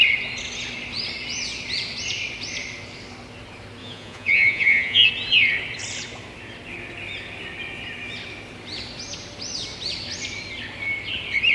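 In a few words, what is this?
songbird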